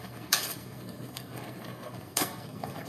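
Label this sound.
cooking pot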